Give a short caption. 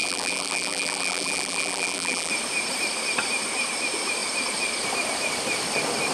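Night insects trilling in a steady, pulsing chorus over the even rush of a flowing stream.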